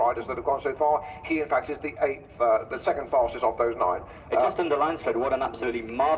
Silverstone Circuit, Towcester, UK - world superbikes 2005 ... super pole ...
world superbikes 2005 ... superpole ... one point stereo mic to sony minidisk ... plus commentary ...
May 2005